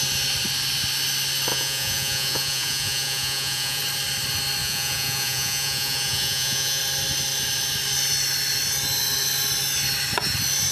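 Homemade CNC router's spindle motor running at a steady speed, a constant hum under a high whine, with a few faint clicks.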